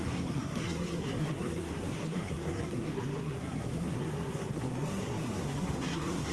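A motorised sampan's engine idling with a steady low rumble.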